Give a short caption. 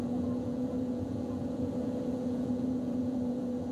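Jet airliner's engines humming steadily, heard inside the cabin while the plane taxis, with a constant low drone.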